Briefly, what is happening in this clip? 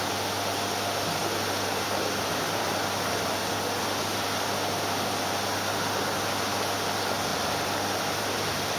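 Aquarium pumps and filtration running: a steady low hum under an even rushing hiss.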